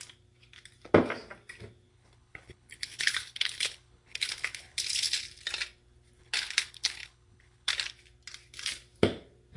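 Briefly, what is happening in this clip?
A spice shaker being shaken and the aluminium foil lining of a baking pan crinkling as it is handled, in irregular bursts. Several sharp knocks fall between the bursts.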